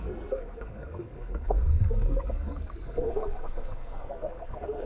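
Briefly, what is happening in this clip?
A looped underwater ambience track.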